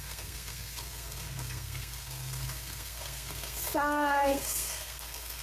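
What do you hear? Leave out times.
Peppers sizzling steadily in a frying pan on the stove, a low continuous frying hiss.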